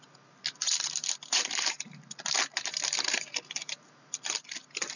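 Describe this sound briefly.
Trading-card pack wrapper torn open and crumpled by hand, with the cards inside handled and slid out.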